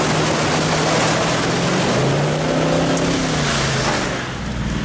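Toyota four-wheel drive's engine pulling through a river crossing, heard from inside the cab, over loud rushing and splashing of water against the vehicle. The engine note rises and falls about halfway through, and the water noise eases near the end.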